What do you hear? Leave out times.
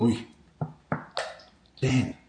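Plastic squeeze bottle of peri peri aioli sputtering as it is squeezed upside down, a run of short snore-like squirts of air and sauce.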